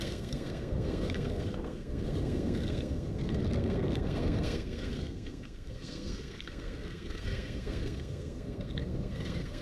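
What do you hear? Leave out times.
Wind buffeting the microphone of a skier's helmet or body camera during a downhill run, a steady low rumble.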